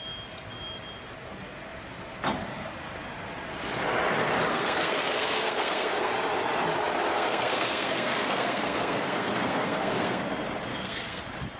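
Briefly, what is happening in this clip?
Istobal M1 rollover car wash working over a car: rotating brushes and water jets make a steady hiss.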